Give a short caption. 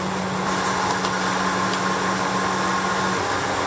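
Steady machine-like rush and low hum of a restaurant kitchen, changing abruptly a few times where the picture cuts.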